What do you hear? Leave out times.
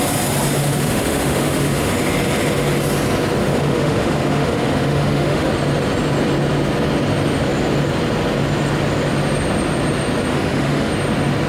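A train at the station running steadily with a low, pulsing hum and rumble.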